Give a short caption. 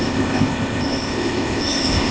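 A long train of SNCF passenger coaches passing close by, its wheels rumbling and clattering over the rail joints.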